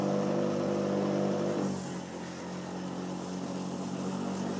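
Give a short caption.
A bench grinder running steadily while the soft cushioned sole of a running shoe is pressed against its spinning wheel and sanded down. The grinding swells and eases a few times as the sole is pressed on and moved about.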